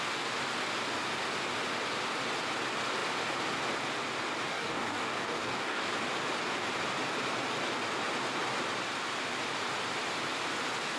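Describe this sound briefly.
A steady, loud rushing noise with no rhythm or distinct events, strongest in the upper-middle range, stepping slightly louder or softer a few times.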